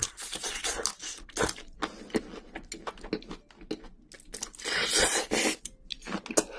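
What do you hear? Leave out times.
Close-miked chewing and crunching of spicy braised seafood (haemul-jjim) with bean sprouts: rapid wet clicks and smacks.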